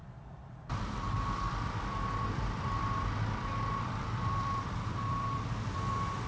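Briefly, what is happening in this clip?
Heavy truck engines running.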